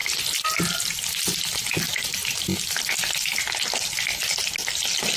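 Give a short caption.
Breadcrumbed chicken cutlets deep-frying in hot oil in a pan, sizzling steadily with occasional light clicks.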